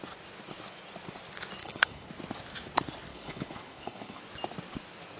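Hoofbeats of a Thoroughbred gelding being ridden on a sand arena, heard as irregular sharp clicks, the loudest a little after one and a half and two and a half seconds in.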